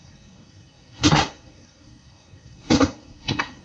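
Keys pressed on the Commodore VIC-20's keyboard: a clack about a second in, then two more close together near the end.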